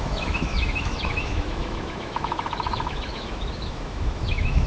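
Birds calling over a low background rumble: several sharp whistled notes, a fast trill about halfway through, and a short knock near the end.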